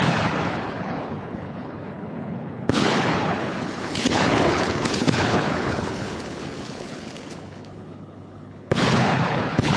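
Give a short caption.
1.3G display fireworks.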